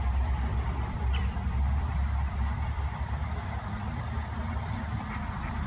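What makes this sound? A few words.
insects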